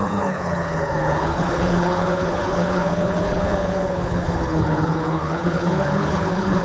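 Electric motors and propellers of an FPV drone, heard through its onboard camera: a steady buzzing whine whose pitch dips and rises as the throttle changes.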